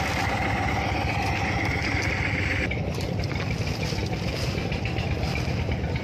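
Small engine of a walk-behind tractor tilling a flooded rice paddy, running steadily at a distance; its higher whine drops away suddenly about two and a half seconds in.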